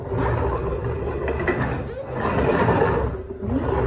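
Plastic toy garbage truck pushed across a hardwood floor, its wheels and mechanism rumbling and rattling.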